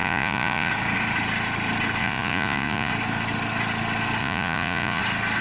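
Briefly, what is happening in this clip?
2004 Carlton SP4012 stump grinder's engine running steadily, with an even, unbroken drone.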